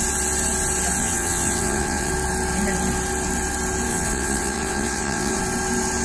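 Richpeace CNC rotary-head sewing machine stitching a duvet panel: a steady mechanical whirr of the running sewing head, with a constant hum.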